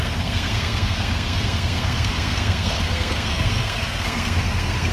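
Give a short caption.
Marina background noise: a steady low rumble with a faint hiss over it, with no single event standing out.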